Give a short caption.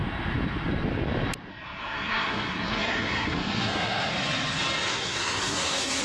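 Twin-engine jet airliner on final approach: a loud, steady rushing engine drone with a hollow sweeping tone over it that dips and rises again.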